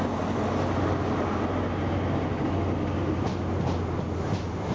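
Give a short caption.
CrossCountry HST (InterCity 125) passing.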